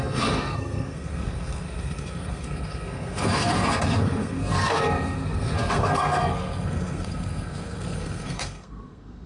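A ceramic baking dish scraping and clinking against an oven's wire rack as it is slid in and lifted out, several times with the loudest about five seconds in, over a steady hiss and hum that cuts off suddenly near the end.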